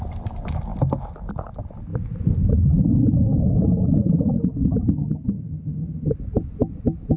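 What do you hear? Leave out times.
A run of very light, sharp taps from a diver's tool on the transducer's fairing block under the hull. The taps ring hard and sharp, not dull, which is the sign the fitting is sound.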